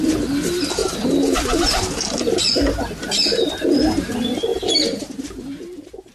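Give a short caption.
Pigeons cooing in repeated low calls, with small birds chirping high over them.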